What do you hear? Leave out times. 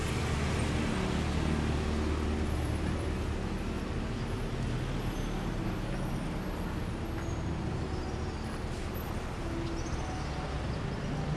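Busy street traffic: a steady low rumble of vehicle engines and tyres.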